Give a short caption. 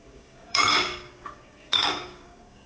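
Three sharp clinks of glass kitchenware being handled and set down on a countertop, each ringing briefly.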